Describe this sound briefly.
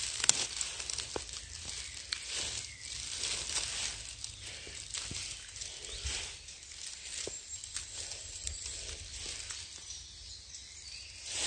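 Scattered rustling and crackling of dry leaf litter and twigs, with footsteps and hand-handling noise as wood ear mushrooms are picked. There are a few sharper snaps and a low steady rumble underneath.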